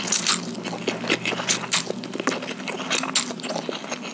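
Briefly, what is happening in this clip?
A man slurping and chewing rice noodles close to a microphone: wet mouth smacks and clicks come at irregular intervals.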